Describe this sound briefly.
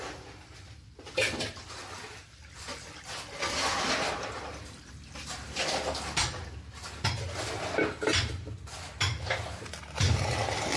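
Water poured and sloshing in a stainless steel wok.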